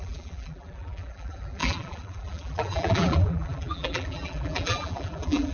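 A few scattered metallic clicks and knocks from handling a motorcycle's petrol tank filler cap and the fuel pump nozzle; the loudest is a knock about three seconds in, followed by a sharp click near the end.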